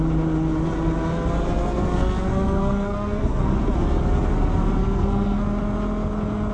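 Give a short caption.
Shifter kart's 125cc two-stroke engine heard onboard at racing speed, its pitch climbing as it pulls through the gears and dropping again on braking and downshifts for each corner.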